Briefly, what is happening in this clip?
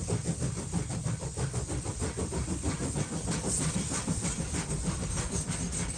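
Electric tram running along its track.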